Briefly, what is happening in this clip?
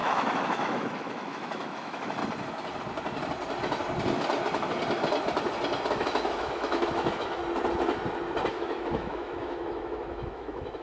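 JR 115-series electric train running past, its wheels clicking over the rail joints.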